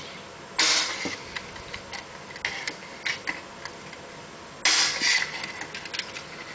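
Two sharp plastic snaps about four seconds apart as an RB411 router circuit board is pressed down onto the plastic mounting posts of a Mikropoynt enclosure. Lighter clicks of the board and plastic being handled come between them.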